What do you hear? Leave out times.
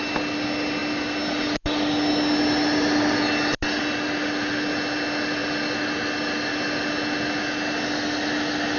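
Router running steadily in a router table, cutting hinge fingers in cherry blanks held in a sliding jig.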